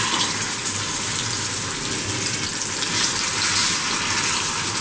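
Marinated seer fish steaks sizzling in hot coconut oil in a frying pan as they are laid in: a steady hiss.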